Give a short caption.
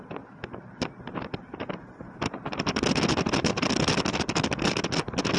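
Wind and road noise of a moving vehicle, with wind buffeting the microphone.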